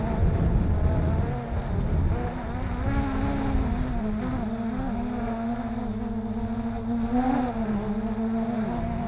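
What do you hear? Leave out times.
Force 1 F100 Ghost (MJX Bugs 3) brushless quadcopter's motors and propellers buzzing in flight. The pitch rises and falls as the throttle changes, over heavy low rumbling of strong wind buffeting the microphone.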